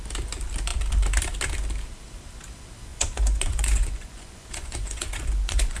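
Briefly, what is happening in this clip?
Typing on a computer keyboard: quick keystroke clicks in three short spurts, with a low rumble underneath.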